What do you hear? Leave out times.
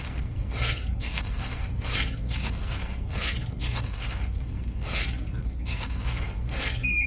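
Raw rice grains scooped with a small spoon and poured into a woven bamboo basket.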